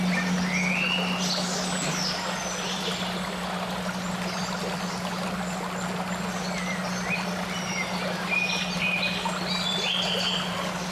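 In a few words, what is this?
birds and river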